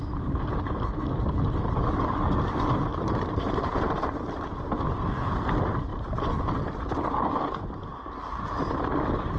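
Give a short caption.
Orbea Wild FS H25 electric mountain bike ridden along a dirt singletrack: steady wind rumble on the microphone and tyre noise, with frequent small clicks and rattles from the bike over rough ground.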